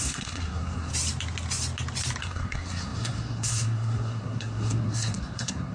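Rust-Oleum aerosol spray-paint can spraying in a quick series of about a dozen short hissing spurts, each a fraction of a second long, laying paint onto a tumbler.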